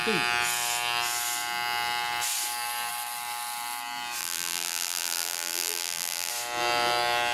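Corded electric hair clippers buzzing steadily as they are pushed through long hair, with stretches of rasping hiss whenever the blades bite. The hair is oily and keeps clogging the blades, so they cut poorly.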